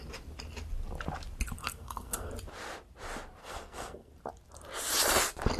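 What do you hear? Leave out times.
Close-miked mouth sounds of eating Chapagetti noodles: noodles slurped in, wet chewing and lip smacks, with crunchy bites of green onion kimchi.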